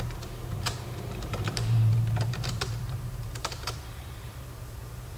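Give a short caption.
Computer keyboard being typed on: irregular single key clicks.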